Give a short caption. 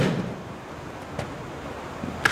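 A sword whooshing through the air and cutting a rolled target.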